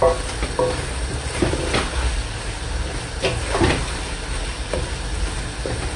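Wooden spatula scraping and knocking against the sides of an aluminium pot as minced mutton and tomatoes are stirred and fried, over a low sizzle. The knocks come irregularly, a handful of times.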